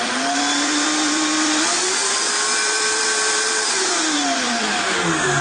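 Countertop blender motor running empty, starting abruptly with a whine that climbs in pitch as it speeds up, steps higher about one and a half seconds in, then slides down again over the last couple of seconds as it slows.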